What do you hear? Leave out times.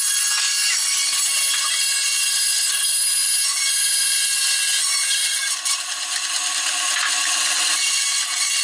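Benchtop bandsaw running and cutting through a wooden disc.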